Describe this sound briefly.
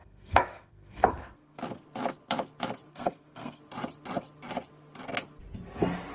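Kitchen knife slicing tomatoes on a wooden cutting board.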